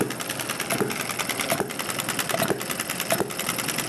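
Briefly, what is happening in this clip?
Miniature Kerzel-design hit-and-miss engine (3/4-inch bore, short stroke) running.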